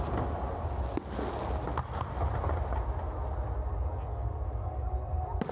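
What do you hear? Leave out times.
Fireworks display: aerial shells bursting in repeated bangs.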